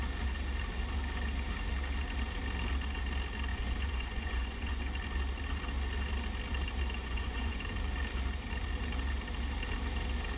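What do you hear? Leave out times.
Motorcycle at a steady highway cruising speed, its engine running evenly under wind noise on the microphone.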